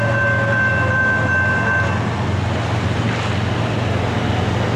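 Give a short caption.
Horn of a Norfolk Southern GE ES44AC diesel locomotive sounding as the train approaches: a long, fainter blast early on.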